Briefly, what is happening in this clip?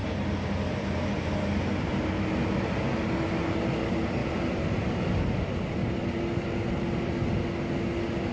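Manitou telehandler's diesel engine running steadily under load as the machine handles wrapped silage bales.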